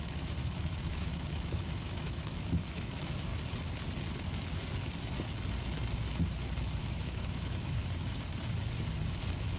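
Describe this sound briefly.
Rain pattering on the windshield and roof of a moving car, heard from inside the cabin over a steady low road and engine rumble.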